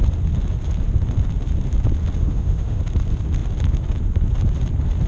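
Wind buffeting the microphone of a high-altitude balloon's onboard camera: a steady low rumble with faint scattered ticks.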